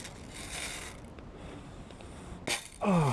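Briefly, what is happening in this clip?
Rifle action clicking and rattling as the gun is worked.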